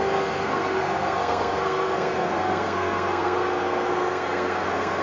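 Small electric winch motor running steadily under remote control: a continuous motor whine over a low hum.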